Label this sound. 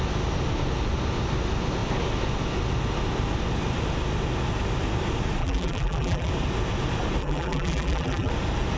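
boat engine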